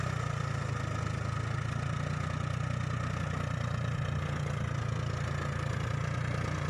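Farmtrac 6050 tractor's diesel engine running steadily under load, pulling a rotavator through wet paddy soil.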